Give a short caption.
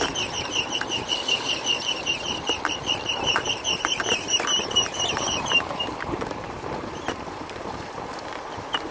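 Motorbike engine running with road and wind noise as it rides along. A high, rapidly pulsing buzz above it starts and stops several times.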